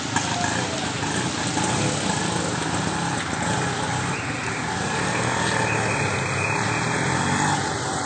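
A motor vehicle engine running, a steady low rumble.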